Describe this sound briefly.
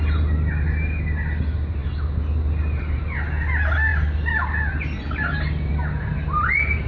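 Currawongs calling: many overlapping whistled calls, with a few loud, sharply falling whistles standing out.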